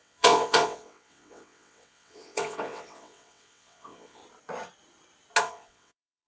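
Metal cooking pot clanking: four sharp knocks spread over several seconds, each ringing briefly with a metallic tone.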